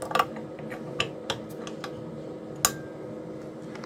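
A few light clicks and knocks of a 25-watt plug-in element being fitted into the socket of a Bird through-line wattmeter, the sharpest click near the end. A faint steady hum lies underneath.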